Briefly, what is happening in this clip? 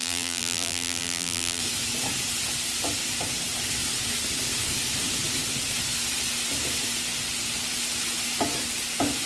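Cauliflower rice sizzling steadily in a frying pan while a wooden spatula stirs it, with scattered light knocks of the spatula against the pan. A steady low hum runs underneath.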